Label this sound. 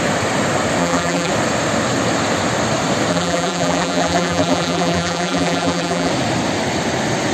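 waterfall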